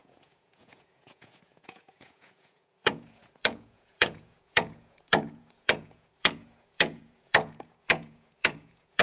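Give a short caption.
Hammer striking the back of an axe set into a log, driving the blade down to cut the cog of a saddle-notch corner joint.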